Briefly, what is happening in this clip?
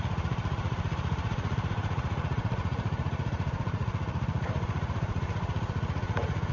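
Woodland Mills HM126 sawmill's Kohler engine running steadily, not cutting, with a few light knocks of a board being handled.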